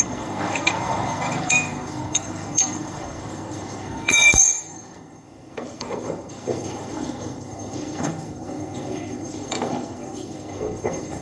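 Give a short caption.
Steel brackets and parts clinking as they are handled and fitted at a buggy's steering knuckle.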